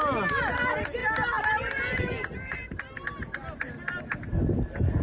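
Spectators cheering on runners: a loud shouted "go!" at the start, then more voices calling out for a couple of seconds, with scattered sharp claps throughout that thin out toward the end.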